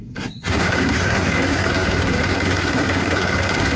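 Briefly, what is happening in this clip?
Cordless drill cranking a Stihl BR 400 leaf blower's two-stroke engine through its starter.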